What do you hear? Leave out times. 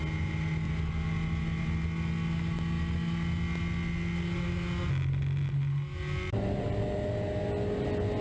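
Race car engine held at high revs, heard from inside the car.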